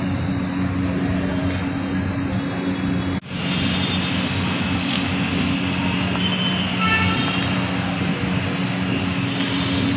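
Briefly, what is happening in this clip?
Steady drone of an engine running.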